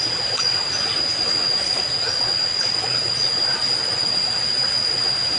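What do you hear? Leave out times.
A small stream trickling.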